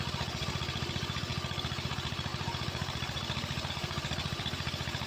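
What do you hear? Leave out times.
Sawmill band saw running steadily with a low machine hum.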